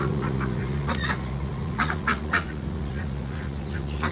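Domestic ducks quacking softly now and then, a scatter of short single calls, over a steady low hum.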